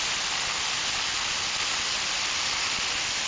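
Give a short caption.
Brass hose spray nozzle with a pressure gauge hissing steadily as it sprays a jet of water at about 30 PSI.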